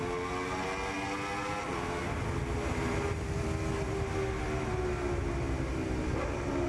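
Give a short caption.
Aprilia RSV4's V4 engine heard on board the motorcycle under hard acceleration.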